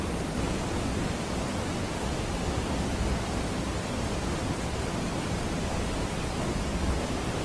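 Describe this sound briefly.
Steady rushing of a powerful high waterfall, an even hiss across all pitches.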